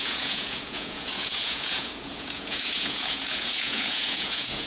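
Wrapping paper and tissue paper rustling, crinkling and tearing in quick irregular bursts as a gift is unwrapped by hand.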